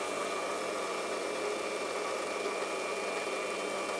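Electric mixer grinder with a stainless-steel jar running steadily, blending mango purée, strained yogurt and sugar; a steady motor noise with a constant high whine.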